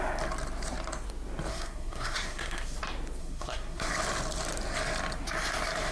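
Loose cardboard jigsaw puzzle pieces clicking and rattling as hands rummage through them in a tray and set a few down on the table.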